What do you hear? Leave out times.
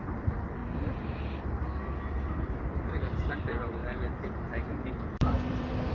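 Outdoor ambience across several short clips: a steady low rumble with faint voices in the background.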